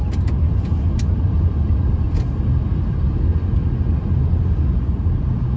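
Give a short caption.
Steady low rumble of a car driving along a city street, heard from inside the cabin: engine and tyre noise.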